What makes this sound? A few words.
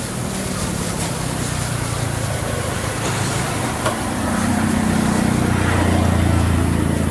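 engine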